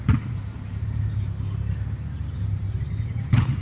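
Two short, sharp knocks about three seconds apart, the second louder, over a low steady rumble.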